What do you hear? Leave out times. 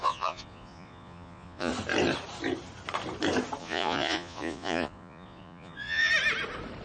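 A run of different animal calls, one short clip after another.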